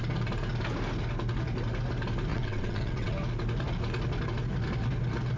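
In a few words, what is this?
car engine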